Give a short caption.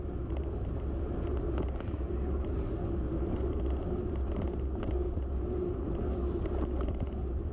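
Steady rush of wind buffeting the microphone of a camera moving along an asphalt road, with road noise underneath; no engine note stands out.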